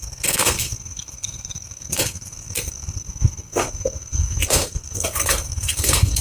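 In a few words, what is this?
knocks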